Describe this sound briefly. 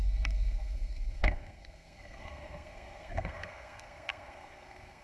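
Underwater sound through a GoPro's waterproof housing inside a sinking crab trap: a heavy low rumble of water with many sharp clicks and knocks from the trap's frame and line.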